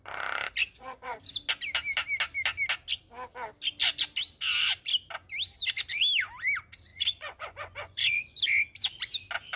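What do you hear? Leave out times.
Javan myna (jalak kebo) calling: rapid runs of harsh chattering notes and squawks mixed with gliding whistled notes, in bursts broken by two short pauses.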